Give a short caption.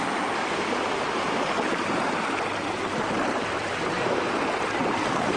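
Small waves washing onto a sandy beach, a steady shore wash of surf with no single breaker standing out.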